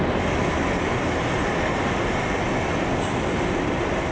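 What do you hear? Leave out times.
Steady road and engine noise heard from inside a moving vehicle: a continuous rumble and tyre hiss.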